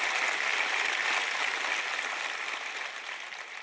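Large audience applauding, the clapping dying away gradually over the last couple of seconds.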